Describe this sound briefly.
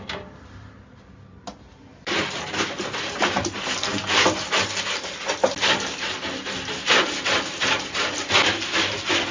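Scrubbing the inside of a washing machine's perforated stainless-steel inner drum to clean off thick grime.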